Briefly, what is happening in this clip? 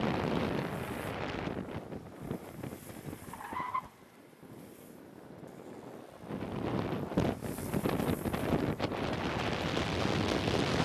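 Rushing wind and road noise of a longboard running fast downhill on asphalt.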